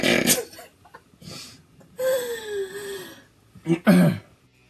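Wordless voice sounds from two people laughing and fooling about: a loud breathy burst at the start, a long vocal sound sliding down in pitch in the middle, and a short low throaty sound near the end.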